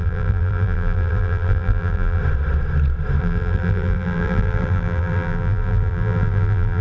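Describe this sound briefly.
Motorcycle engine running steadily while riding at town speed.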